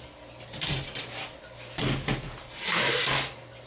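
Handling of a window screen frame and loose screen mesh being laid over it: a few knocks and rustles, the sharpest knock about two seconds in.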